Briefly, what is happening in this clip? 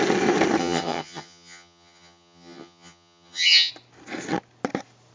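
Small bird's claws tapping and scraping on a tiled floor.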